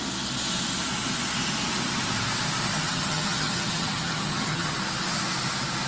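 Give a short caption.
Elgin Pelican street sweeper running as it works along the street: a steady low engine hum under a broad hiss, growing steadily louder as it approaches.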